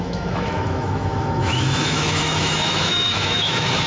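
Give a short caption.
LIRR M7 electric railcar heard from inside its restroom: a steady hum with a constant high whine, with occasional knocks, rattles and short hisses.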